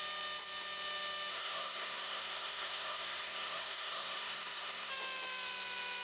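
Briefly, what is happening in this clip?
Engine, propeller and airflow noise of an RV-4 aerobatic plane in an inverted spin attempt.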